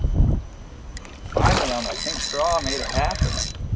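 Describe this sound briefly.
Water splashing as a hooked smallmouth bass thrashes at the surface beside the boat.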